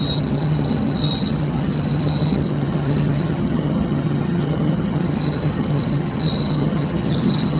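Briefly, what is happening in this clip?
Automatic rollover car wash machine heard from inside the car: a steady high whine that wavers slightly in pitch, over a low rumble of water and machinery.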